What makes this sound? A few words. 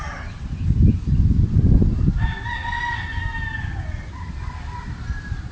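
rooster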